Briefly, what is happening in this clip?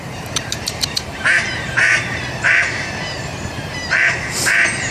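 A hen duck quacking over and over.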